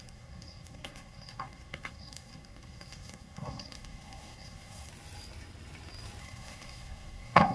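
Sliced spring onion in oil in a frying pan over a gas burner, heating up before frying, with a few small crackles and pops. Near the end come two sharp knocks about half a second apart, the loudest sounds.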